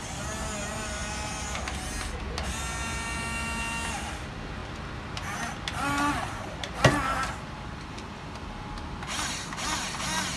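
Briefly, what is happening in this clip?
Huina 1550 RC excavator's small electric gear motors whirring as the boom, arm and bucket move, the pitch shifting as each motion starts and stops.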